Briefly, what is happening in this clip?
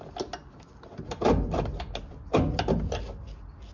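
Knocks and scraping as bolts with washers and rounded nuts are fitted through a wooden fake beam against a steel purlin.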